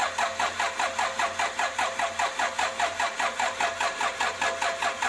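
Toyota 2KD-FTV four-cylinder common-rail diesel cranking on its starter motor in an even rhythm of about six beats a second without firing. The fuel has not yet come up to the injectors, and the battery, which the mechanic says can't hold up, is being run down by the cranking.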